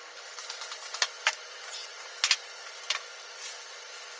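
A few light clicks and knocks of ceramic plates being handled and set on the kitchen countertop, a close pair about halfway through, over a steady hiss.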